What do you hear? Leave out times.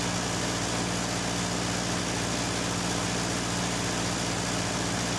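A machine running steadily with a low, unchanging hum over a constant hiss.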